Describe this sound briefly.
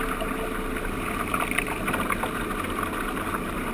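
A 16-foot Sea Ray center-console motorboat running at speed: water rushing and splashing along the hull. Under the water noise there is a steady drone from its 175 hp motor.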